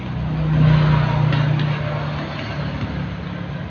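A passing motor vehicle: a low engine hum that swells about a second in and slowly fades away.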